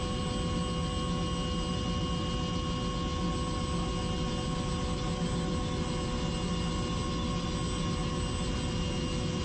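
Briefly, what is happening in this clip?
Helicopter's turbine engine and rotor running steadily: a constant whine of several steady tones over a loud, even rush.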